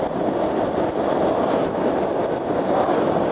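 Steady wind rush and riding noise of a moving motorcycle, heard on the rider's own microphone.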